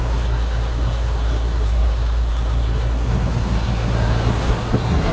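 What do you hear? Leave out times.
Payne central air conditioner condensing unit running: a steady low compressor hum under the even rush of the condenser fan.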